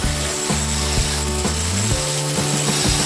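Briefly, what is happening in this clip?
Bandsaw running, its blade cutting steadily through a thick block of hardwood along a curved line.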